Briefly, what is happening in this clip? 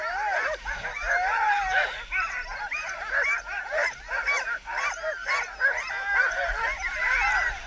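A chorus of many sled dogs in harness barking and yelping all at once, a dense, unbroken clamour of overlapping high yips. It is the excited noise of teams held back by their handlers at a race start.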